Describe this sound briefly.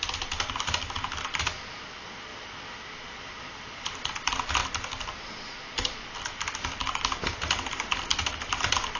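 Typing on a computer keyboard.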